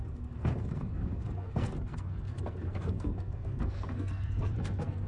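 Boat motor running with a steady low hum under a wash of water and wind noise on the microphone, with a few sharp knocks, one just under a second in and another near two seconds.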